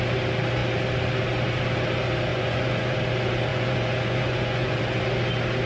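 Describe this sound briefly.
An electric fan running with a steady hum, a low drone under an even whirr.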